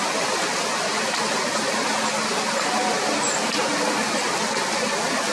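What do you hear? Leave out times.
Steady outdoor background noise, an even hiss.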